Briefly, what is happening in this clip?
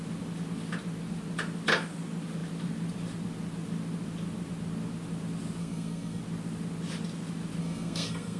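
Steady low hum with a few sharp clicks and knocks as the last mounting nuts of a 1987 Buick Grand National's front bumper are taken off by hand and the bumper is held and shifted.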